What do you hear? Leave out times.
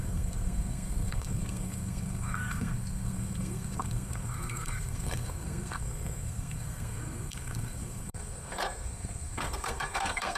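Ducks quacking now and then over a low steady rumble.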